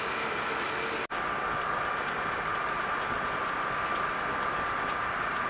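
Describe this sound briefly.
Boeing 737 jet engines running with a steady whine over a hum, heard from a distance.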